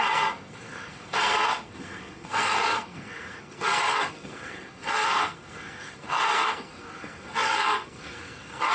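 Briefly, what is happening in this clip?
A man inflating two clear latex balloons by mouth at once, one heart-shaped and one round.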